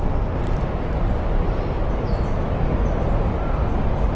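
Outdoor ambience: a steady low rumble on the microphone, with a few faint, short bird chirps high above it, about halfway through and again near the end.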